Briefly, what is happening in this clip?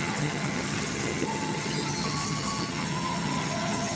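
KRL Commuter Line electric train running past at speed: a steady rush of wheels on the rails, with short squealing tones from the wheels coming and going.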